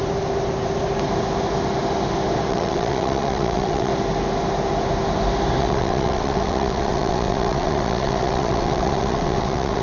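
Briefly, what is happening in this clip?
Steady drone of engines and fire pumps running under load to feed water cannons.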